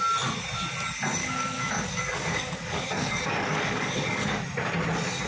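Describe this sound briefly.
Crawler excavator working.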